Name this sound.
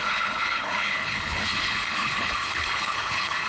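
sandblaster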